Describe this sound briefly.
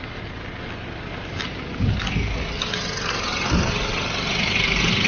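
Street traffic: a motor vehicle running close by with a low rumble.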